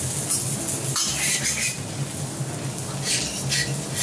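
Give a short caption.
Minced garlic sizzling in oil on a steel teppanyaki griddle, with a metal spatula and fork scraping and clicking on the plate as it is spread and turned.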